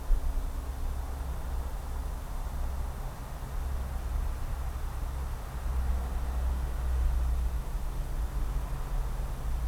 Dorridge, West Midlands, UK - Garden 19
3 minute recording of my back garden recorded on a Yamaha Pocketrak